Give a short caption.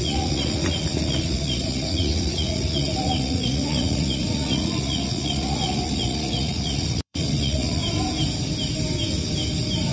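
Night insects chirping steadily: a fast, evenly pulsing chirp over several steady high-pitched trills, above a low background rumble.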